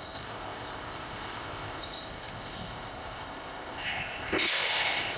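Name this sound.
bird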